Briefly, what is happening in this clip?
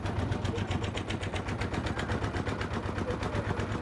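Small single-cylinder boat engine, a stationary-type motor mounted on a wooden lake boat, running steadily with a loud, rapid, even put-put of exhaust beats.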